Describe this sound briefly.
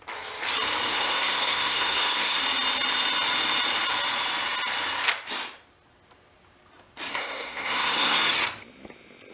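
Cordless drill boring an angled pocket hole into a hardwood board, run in five bursts with a steady whine.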